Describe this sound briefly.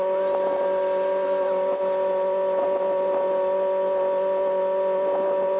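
Steady machine hum at one fixed pitch, like a motor running at constant speed.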